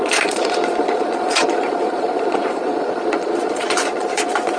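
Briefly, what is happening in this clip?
Irregular small clicks and taps of wires, crimp terminals and hand tools being handled while a power cord is wired into a table saw's switch box, over a steady faint hum.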